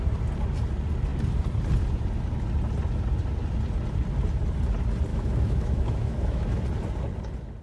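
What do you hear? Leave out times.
A 2006 VW Beetle's diesel engine driving, heard from inside the car, with a steady low hum.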